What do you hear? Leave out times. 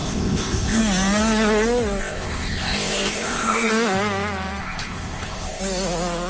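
Small two-stroke youth motocross bikes racing past, their engines revving up and down quickly as the riders work the throttle through a corner.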